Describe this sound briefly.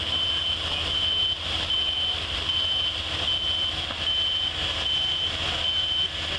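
Wood-Mizer LT40 portable band sawmill running, its band blade sawing through a poplar log with a steady high whine.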